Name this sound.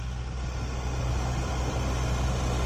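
tractor engine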